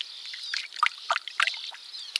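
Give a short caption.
Shallow water splashing and sloshing as a hand lets a small bream go at the water's edge.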